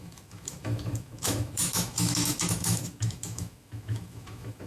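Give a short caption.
Hex keys clicking and scraping on the bolts of a 3D printer's X carriage as they are tightened: irregular small clicks and taps, with a few quick runs of clicking.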